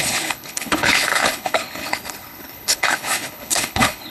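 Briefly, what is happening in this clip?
Bamboo shoots being snapped off by hand in a bamboo thicket: a series of about eight sharp, separate cracks and snaps, with dry bamboo leaves rustling and crackling underfoot and around the hands between them.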